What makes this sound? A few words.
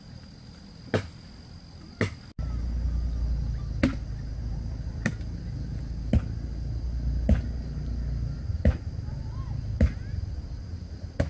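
wood chopping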